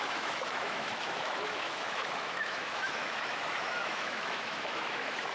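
Muddy storm floodwater rushing across a street, a steady rush of flowing water.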